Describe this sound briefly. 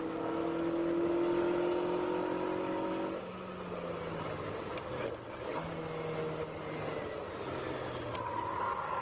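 Ferrari 308 GT4's V8 engine at racing speed, heard from inside the car.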